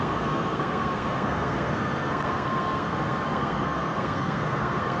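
MTR M-Train electric multiple unit running into the station behind closed platform screen doors: a steady rumble with a steady high whine and one faint click about halfway through.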